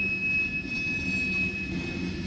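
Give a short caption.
Freight train cars rolling past: a steady rumble of steel wheels on rail.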